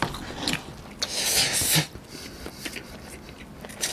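A man slurping and chewing stir-fried instant cup noodles (Shin Ramyun fried noodles) off a fork. There is one loud hissing slurp about a second in, followed by quieter chewing with small wet ticks.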